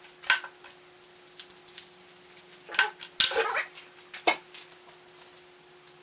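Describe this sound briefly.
A few light knocks and clatters of small tools and wood pieces being handled and set down on a wooden workbench, over a faint steady hum.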